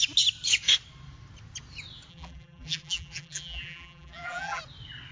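Animal calls: two quick runs of about four sharp chirps each, then a short wavering call near the end.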